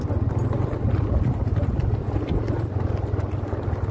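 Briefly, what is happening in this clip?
Horses' hooves clopping faintly on a dirt track over a steady low rumble.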